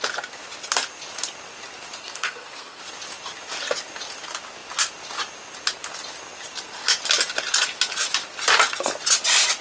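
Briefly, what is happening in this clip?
Scattered light plastic clicks and taps of hand handling: a battery, its adapter and wires being fiddled with on a small plastic electric-motor kit.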